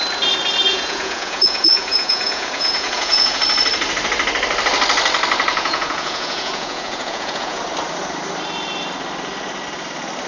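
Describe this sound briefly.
A small vehicle's engine running with a fast, knocking putter amid street traffic.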